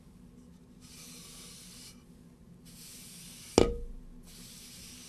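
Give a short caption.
A rag wiping a wipe-on finish along a walnut board.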